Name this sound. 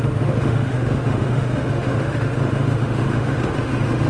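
outboard motor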